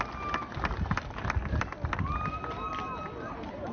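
A crowd of children chattering and calling out, with many sharp taps and knocks scattered through it, and a few drawn-out high calls in the second half.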